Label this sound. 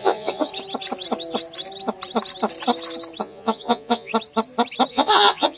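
chicken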